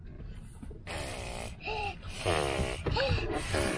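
Several short, breathy, wordless voice sounds, hums and puffs of breath, starting about a second in.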